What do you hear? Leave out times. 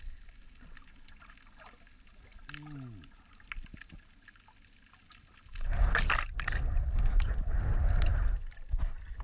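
Water sounds heard through an action camera under water.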